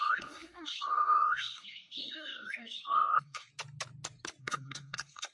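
Indian ringneck parakeet giving four short whistled calls, most of them rising in pitch. About three and a half seconds in it stops calling, and a quick run of sharp clicks, about five a second, follows with a faint low hum.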